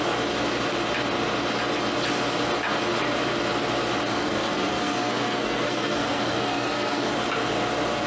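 A screwdriver driving a screw into the heater element's metal frame, giving a few short light clicks of metal on metal, over a steady background hum and hiss.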